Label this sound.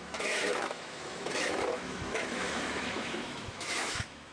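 shovel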